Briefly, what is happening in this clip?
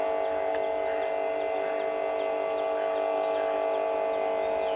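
A steady drone of several held tones, its level and pitch unchanging throughout.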